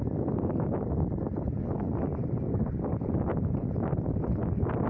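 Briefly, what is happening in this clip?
Wind buffeting the microphone, a steady loud rumble with no breaks.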